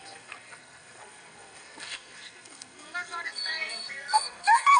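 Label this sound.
dog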